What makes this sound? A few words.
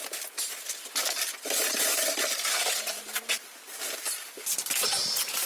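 gear handling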